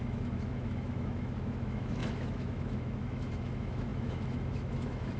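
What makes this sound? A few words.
van engine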